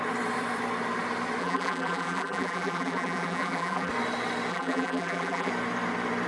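Metal lathe running steadily with a steady hum, spinning an engine valve while 120-grit sandpaper with wax is held against the valve face, adding a steady hiss.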